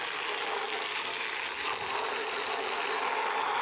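Garden hose running, a steady stream of water gushing out and splashing onto wet dirt.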